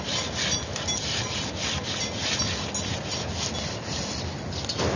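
A hand scrubbing the inside of a brass bowl, in repeated rubbing strokes a few times a second, stopping about five seconds in.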